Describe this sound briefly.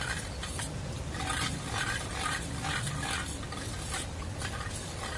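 Thick tomato curry simmering in an open pressure-cooker pot, with faint, irregular bubbling pops over a steady low background.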